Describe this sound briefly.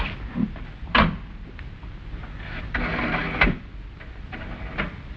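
Wall-mounted rotary-dial telephone being handled and dialled: scattered clicks and knocks.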